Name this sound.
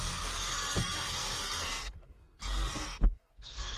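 cordless drill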